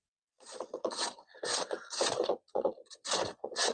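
Window roller blind being pulled down: a run of short scraping strokes, about three a second, starting about half a second in and lasting about three seconds.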